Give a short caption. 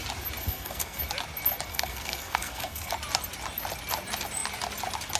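Horseshoes clip-clopping on the paved street as draught horses pull decorated carts past, a quick irregular run of hoof strikes, over the chatter of a crowd.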